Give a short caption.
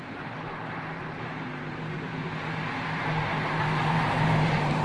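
Audi R8 e-tron electric sports car driving past.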